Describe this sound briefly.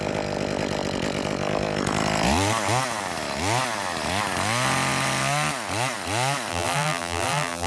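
ECHO CS-2511T top-handle two-stroke chainsaw revving up and running at high speed while cutting a cottonwood limb.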